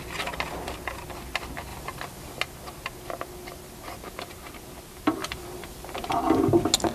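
Small clicks and ticks from a T25 Torx driver and plastic parts as the screws are worked out of a Jeep Wrangler JL's factory third brake light, with a louder stretch of scraping and rustling handling noise about six seconds in.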